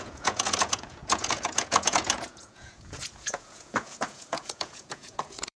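Footsteps running on hard pavement: a rapid string of sharp clicks and knocks, dense for the first two and a half seconds and sparser after. The sound drops out for a moment near the end.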